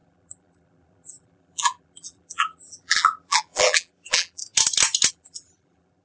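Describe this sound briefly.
Slime being squished and worked by hand, giving a run of sharp sticky clicks and pops.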